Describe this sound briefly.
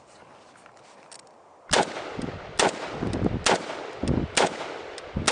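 Romanian CGR AK-47 rifle in 7.62×39 fired in slow, steady single shots.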